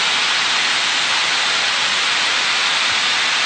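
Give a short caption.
Steady rushing hiss from a Shay geared steam locomotive taking water at the tank, with water running from the spout into the tender while steam vents from the engine.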